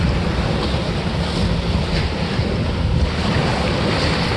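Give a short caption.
Wind buffeting the microphone over the steady wash of sea waves against the granite blocks of a breakwater, with a few brief louder splashes or gusts.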